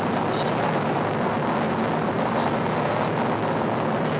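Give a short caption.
Steady cabin noise inside a Boeing 777 airliner in flight: the rush of air along the fuselage and the hum of its engines, even and unbroken with a few faint steady tones in it.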